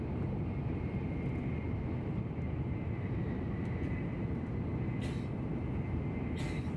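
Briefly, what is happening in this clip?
Cabin running noise of an N700 series Shinkansen at speed, heard from inside the passenger car. A steady low rumble carries a faint high steady tone, and a few brief clicks come through.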